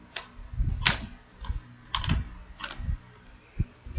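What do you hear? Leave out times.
Irregular typing and clicking on a computer keyboard, with dull low knocks in between.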